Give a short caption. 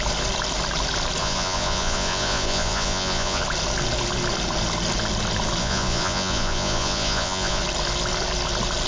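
Hot oil in an electric deep fryer sizzling and bubbling steadily around a loempia (spring roll) frying in the basket.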